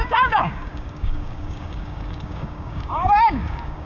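Giant schnauzer barking during protection work: a few loud barks at the start and another one or two about three seconds in.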